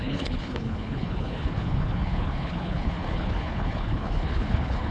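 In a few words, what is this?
cars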